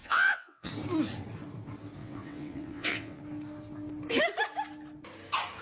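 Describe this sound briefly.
Dogs vocalizing in a run of short clips.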